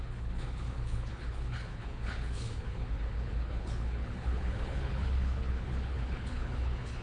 Guangming St., Xindian Dist., New Taipei City - Beef noodle shop
Beef noodle shop
New Taipei City, Taiwan, 5 December 2016